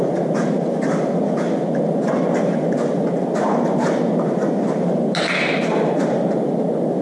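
Steady rushing room noise, with light irregular taps and a short rustle about five seconds in.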